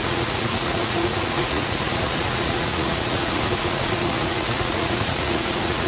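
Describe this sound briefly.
Small test rocket engine with a 3D-printed nozzle firing continuously: a steady roar with a constant hum running through it.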